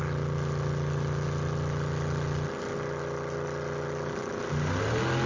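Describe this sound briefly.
Drag-race car engines at the starting line.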